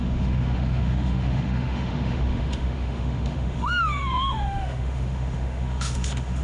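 Steady low mechanical hum, with one short, high cry about four seconds in that wavers and then falls in pitch, like a meow or a small child's squeal.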